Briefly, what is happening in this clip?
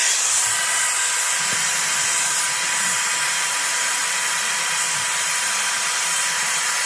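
Electric drill spinning a wire cup brush against a rusty steel chainsaw guide bar, scrubbing off surface rust. A steady whirring, scraping hiss that shifts in tone a few times.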